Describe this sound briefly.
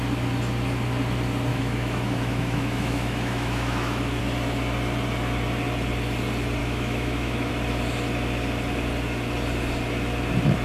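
Steady electrical hum of aquarium equipment with a light hiss of moving water.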